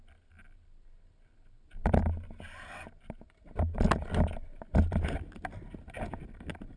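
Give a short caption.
Muffled underwater sound through a camera's waterproof housing: scattered sharp clicks and knocks.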